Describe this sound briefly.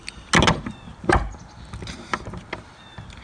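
A few sharp knocks and bangs of hard objects.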